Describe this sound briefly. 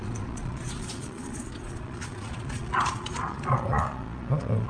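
A ring of keys jangling and clicking as a key is worked into a door's deadbolt.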